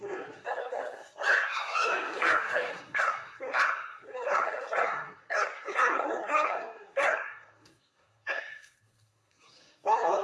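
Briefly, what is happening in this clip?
Dogs barking in shelter kennels.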